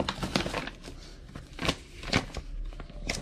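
Hands opening a cardboard box and handling packing paper: irregular rustling, crinkling and scraping.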